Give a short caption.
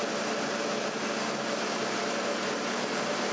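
Bosch Perfecta 83 bagged cylinder vacuum cleaner running.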